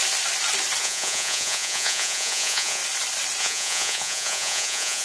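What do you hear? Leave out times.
Small whole fish sizzling steadily as they fry in hot oil in a frying pan, with a metal spatula scraping and tapping in the pan now and then as it turns them.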